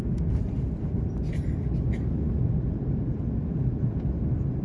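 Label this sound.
airliner cabin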